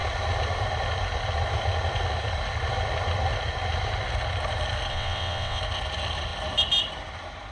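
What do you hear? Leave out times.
KTM 390 Adventure X's single-cylinder engine running steadily at cruising speed, with wind rumble and tyre hiss on wet tarmac.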